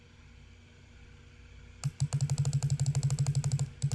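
A computer mouse making a fast, even run of clicks, about a dozen a second, that starts halfway through and lasts about two seconds, over a faint steady hum. The clicks come as a Soft Edges size value is stepped up.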